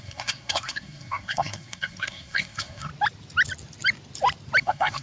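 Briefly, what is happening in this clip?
Francolins giving soft, short clucking notes, scattered irregularly, mixed with quick ticks and clicks as they peck at the soil.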